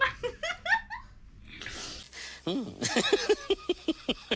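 A person laughing: a short giggle, then from just under three seconds in a fast run of rhythmic laughs, about four or five a second.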